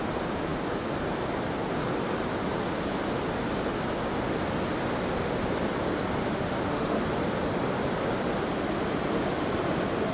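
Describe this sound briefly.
Continuous, even wash of large breaking ocean surf, with no single crash standing out.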